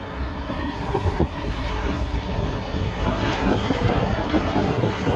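Jet airliner's engines passing, a loud rushing noise with a faint high whine that grows louder about halfway through.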